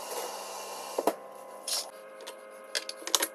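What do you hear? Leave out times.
Kitchen food-prep handling sounds: scattered knocks and clicks of a knife, cutting board and bowls on a counter.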